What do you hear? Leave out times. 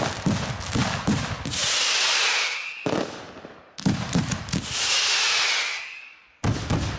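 Daytime fireworks. A whistling firework fades out with falling pitch.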